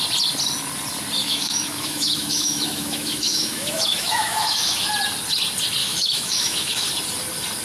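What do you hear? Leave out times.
Small birds chirping repeatedly in short, irregular notes over a faint low background hum.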